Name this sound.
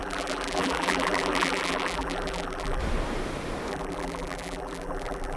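ocean waves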